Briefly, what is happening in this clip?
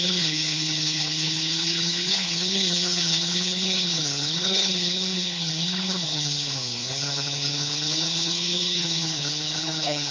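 Petrol chainsaw revved to full throttle and cutting through a standing pine trunk, its pitch dipping briefly several times as the chain loads up in the wood.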